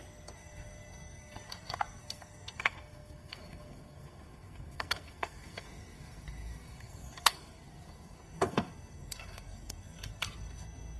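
Scattered light metallic clicks and clinks of hand tools on an engine: a compression tester's threaded adapter being handled at the spark plug holes, with a sharper click about seven and a half seconds in and a duller knock soon after.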